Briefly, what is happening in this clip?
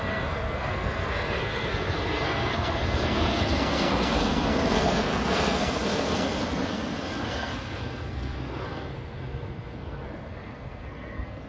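Jet airliner (Wizz Air Airbus A321) passing low overhead on landing approach.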